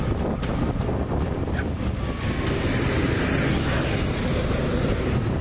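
Steady engine rumble of a moving motor vehicle, with wind buffeting the microphone.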